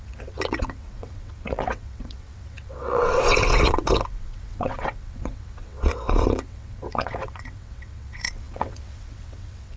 Drinking from a mug
Drinking liquid from a mug. Recorded with AT 2035.